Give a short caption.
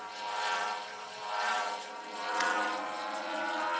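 Engine and propeller of a radio-controlled Yak-54 model airplane in flight.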